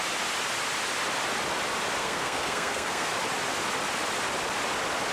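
Strings of firecrackers going off at close range, the bangs so rapid and dense that they merge into one continuous, even crackle.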